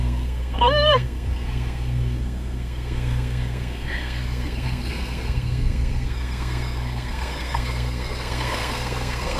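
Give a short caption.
Sailboat's motor running with a steady low hum while water rushes along the hull.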